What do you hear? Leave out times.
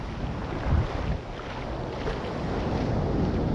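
Ocean surf breaking and washing up the sand in a steady wash.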